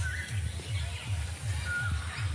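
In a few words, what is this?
birds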